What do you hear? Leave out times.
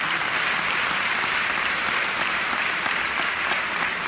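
Arena crowd applauding, a dense steady wash of clapping that swells just as it begins.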